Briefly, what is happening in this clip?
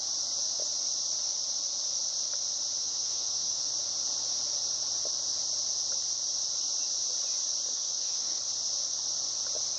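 A steady, high-pitched insect chorus that drones on without a break.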